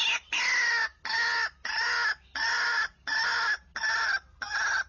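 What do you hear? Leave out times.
White-breasted waterhen calls from a recorded hunting lure.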